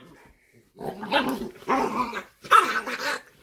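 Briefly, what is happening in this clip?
Dogs barking and yelping in short, sharp bursts during rough play-fighting.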